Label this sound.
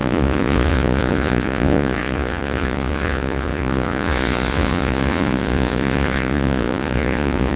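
motorcycle engine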